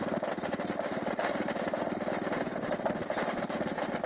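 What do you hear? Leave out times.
Small motorcycle engine running steadily while riding over a dirt road.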